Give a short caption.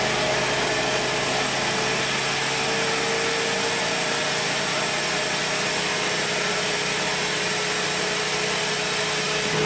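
Large band sawmill running steadily with a constant whine, its blade sawing a big mahogany log lengthwise into planks.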